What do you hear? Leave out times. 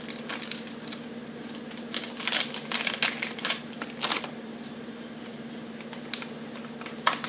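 Paper insert being handled: scattered short rustles and crinkles of a folded paper leaflet, over a steady low hum.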